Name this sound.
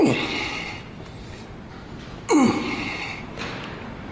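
breathing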